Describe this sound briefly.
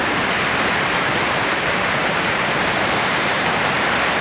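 Steady wind rush over the microphone of a motorcycle at road speed, with the engine running faintly underneath.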